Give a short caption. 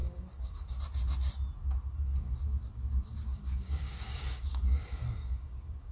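Hand file rasping on a small plastic model-kit part in faint, quick strokes.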